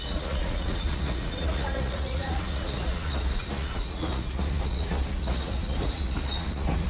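Running noise of a vintage passenger coach on a moving steam train, heard from inside: a steady rumble and rattle from the wheels and rails, with short high squeals in the second half.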